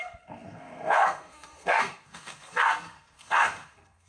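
A dog barking four times, short barks a little under a second apart.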